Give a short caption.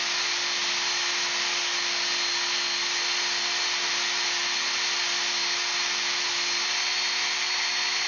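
Work Sharp Ken Onion Edition electric belt sharpener running steadily, its abrasive belt grinding the steel of a chisel with an even, continuous hiss.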